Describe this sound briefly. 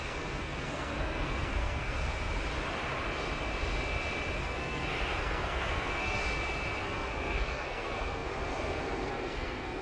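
Airbus A321-231's IAE V2500 turbofans whining at low power while the airliner taxis after landing. A high whine over a steady roar slowly drops in pitch, and the sound fades gradually as the aircraft moves on.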